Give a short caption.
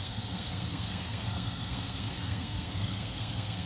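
Rib-eye steaks sizzling in a frying pan over the highest gas flame, a steady hiss while the meat sears and caramelizes.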